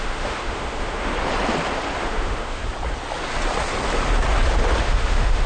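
Small waves washing up onto a sandy beach, with wind buffeting the microphone. The surf grows louder from about halfway through.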